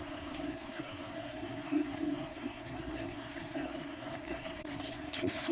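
Steady high-pitched insect buzz, like crickets, over a quiet background. About five seconds in, a quick run of sharp clicks and taps starts.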